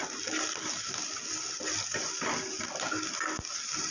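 Shallots, green chillies and curry leaves sizzling in hot oil in a metal pan while a metal spoon stirs and scrapes them, with a sharp clink of the spoon against the pan about three and a half seconds in. The sizzling cuts off abruptly near the end.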